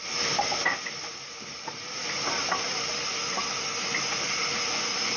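Large sawmill band saw running: a steady high whine over a loud hissing rush, with a few light knocks of wood being handled about a half and two and a half seconds in.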